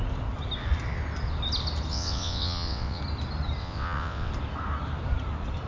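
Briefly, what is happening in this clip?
Songbirds chirping and singing in the trees in scattered bursts of high, quick notes.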